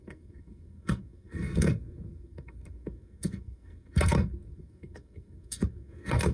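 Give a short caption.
X-Acto knife blade scoring and cutting a thin clear plastic bottle.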